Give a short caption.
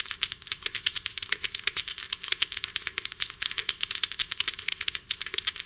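Fast, continuous typing on a QK75N mechanical keyboard with stock SWK Jieum V2 clacky switches, a carbon-fibre plate with plate foam, and GMK keycaps: a dense stream of sharp clacks.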